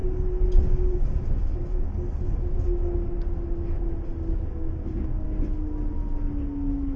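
Yurikamome rubber-tyred guideway train running, heard from inside the front car: a steady low rumble under an electric motor whine that falls slowly in pitch as the train slows into a station.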